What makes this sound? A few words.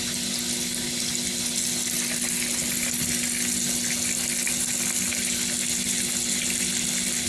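water faucet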